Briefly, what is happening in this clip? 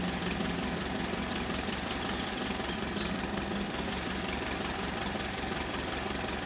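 Ferguson TED20 tractor's four-cylinder TVO engine idling steadily, with an even, rhythmic low firing beat.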